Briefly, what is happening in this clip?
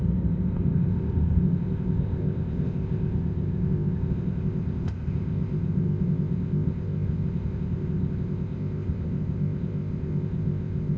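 Cabin noise inside an Airbus A320neo taxiing, its CFM LEAP-1A turbofan engines running steadily at low thrust: a steady hum with a few held tones.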